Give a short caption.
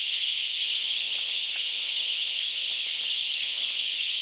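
Loud, steady, high-pitched insect buzz with no breaks in it, starting and cutting off suddenly.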